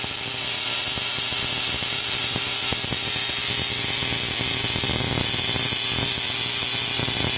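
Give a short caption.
Homemade Tesla coil running: a steady, rapid electrical buzzing hiss of sparks and corona discharge, the high voltage leaking as corona around the rim of a Leyden jar.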